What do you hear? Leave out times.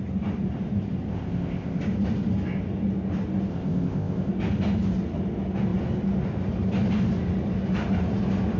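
Toyama Chiho Railway 10030 series electric train running, heard from inside the driver's cab. A steady rumble and hum runs throughout.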